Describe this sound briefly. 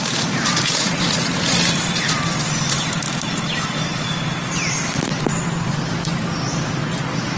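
Outdoor ambience with dry leaves crackling as long-tailed macaques scramble over the stones.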